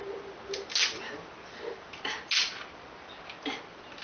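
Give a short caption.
Snow crab leg shells cracking under a hand-held metal crab cracker: a series of sharp snaps.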